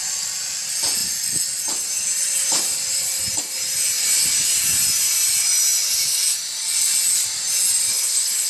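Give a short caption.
Electric power tool worked against the truck cab's bodywork, as in sanding or grinding ahead of repainting.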